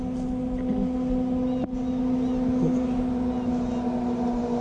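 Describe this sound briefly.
A motor or engine running steadily with a constant hum.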